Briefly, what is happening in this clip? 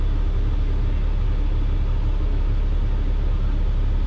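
Caterpillar diesel engine of a Sterling L7500 truck idling steadily after starting. A few sharp clicks and knocks come over it as the cab door is opened and the driver climbs out.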